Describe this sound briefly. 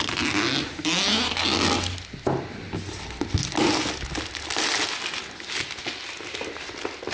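Clear plastic shrink-wrap being torn open and pulled off a cardboard gift box, crinkling and crackling in irregular bursts.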